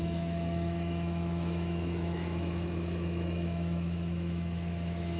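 Steady electrical hum made of several fixed low tones, with a brief rustle at the start and a few faint clicks near the end.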